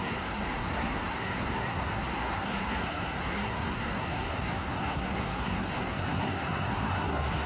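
Steady splashing of a multi-jet plaza fountain's water falling into its basin, mixed with a low rumble of road traffic that swells slightly near the end.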